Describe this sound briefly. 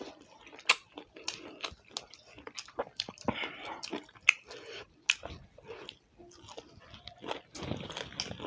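Close-up eating sounds of people chewing pasta and roti: wet chewing and lip smacking with many short sharp clicks.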